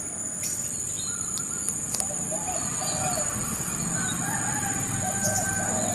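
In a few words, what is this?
zebra dove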